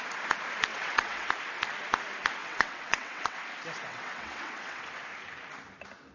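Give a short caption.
Audience applause filling a large hall.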